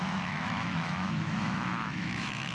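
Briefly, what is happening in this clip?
Motocross bike engines running and revving, their pitch wavering up and down as the bikes ride off across the field.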